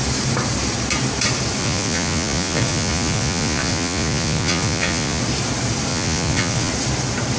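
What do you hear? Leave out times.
Sliced onion and garlic sizzling in hot oil in a stainless steel pot while a wooden spoon stirs them. Many sharp clicks of the spoon against the pot come through the sizzle.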